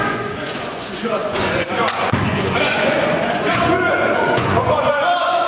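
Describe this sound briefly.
Basketball bouncing on a gym floor during play, with short high shoe squeaks and players' voices calling out in the hall.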